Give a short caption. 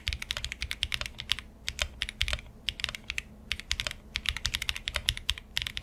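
Monsgeek M1 75% mechanical keyboard being typed on as a sound test. It is built with stock unlubed switches on its polycarbonate plate, with a PE foam sheet, all the included foams and painter's tape to cure a hollow case resonance. Rapid, continuous clacky keystrokes.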